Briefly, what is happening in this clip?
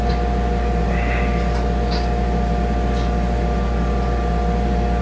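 A steady hum from a running appliance, with a few faint light clicks.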